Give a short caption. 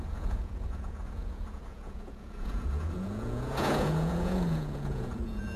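Road vehicle noise: a steady low rumble.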